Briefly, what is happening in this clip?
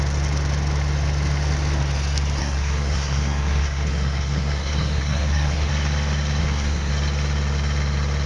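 Massey Ferguson 1643 compact tractor's diesel engine running steadily.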